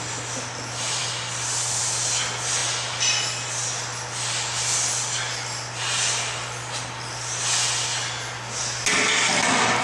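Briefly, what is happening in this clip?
A lifter breathes in soft, regular swells during bench press reps.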